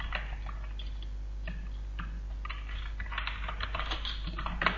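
Typing on a computer keyboard: an irregular run of keystrokes entering text, over a steady low hum.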